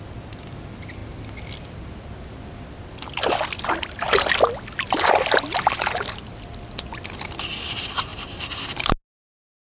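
Water splashing and sloshing beside a kayak in several irregular surges for about three seconds, then quieter rustling. A sharp click comes about eight and a half seconds in, and the sound then cuts out.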